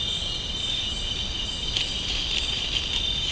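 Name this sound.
pangolin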